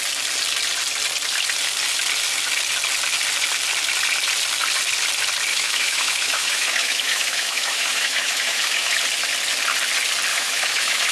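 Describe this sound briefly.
Tempura batter deep-frying in a small pan of hot oil.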